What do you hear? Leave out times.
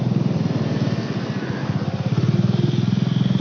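Small motorcycle engine running steadily while riding along, heard from on the bike.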